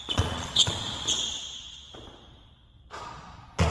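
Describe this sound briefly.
Basketball thudding on a gym floor during solo shooting practice.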